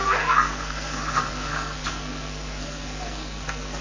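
Soundtrack of a played-back video, heard faintly: a brief high-pitched voice that rises and falls about half a second in, and a couple of faint clicks, over a steady electrical hum.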